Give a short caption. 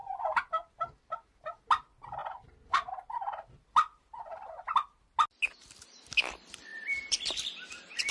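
A string of different animal calls cut one after another.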